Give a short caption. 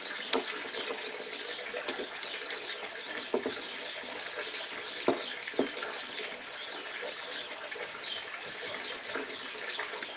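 Scattered small clicks and taps of hand work on a rock-planted ficus bonsai: scissors snipping and handling plastic cable ties, and the rock and roots being handled.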